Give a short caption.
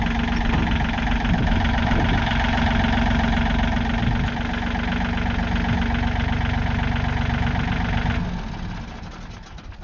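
John Deere compact utility tractor's diesel engine running steadily at low revs while it drives and works its front loader, carrying a dumpster.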